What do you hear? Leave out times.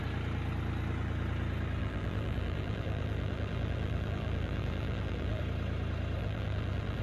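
John Deere 5405 tractor's diesel engine running steadily at a little over 1000 rpm, driving a PTO generator, with a deep, even hum.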